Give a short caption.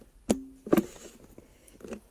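Handling noise from a phone being moved and repositioned while it records.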